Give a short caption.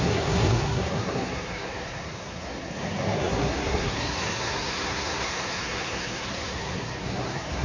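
Sea waves breaking on a beach.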